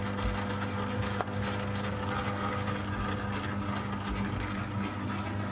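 Electric meat mincer running steadily with a constant motor hum as it grinds beef offcuts through its freshly sharpened blade and grind plate. A single sharp click about a second in.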